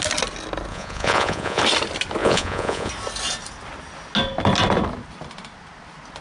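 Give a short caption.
Parkside cordless drill-driver backing the licence-plate screws out of a car's front bumper.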